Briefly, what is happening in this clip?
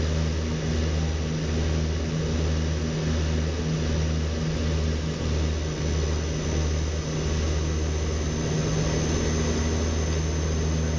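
An ATR 42-320's twin Pratt & Whitney PW121 turboprops heard from inside the cockpit.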